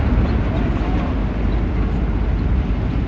Arlanda Airport Runway - Norwegian Airlines arrival to Arlanda
A Norwegian Airlines arriving to Arlanda airport and getting towards it's gate.
Stockholms län, Sverige, 26 March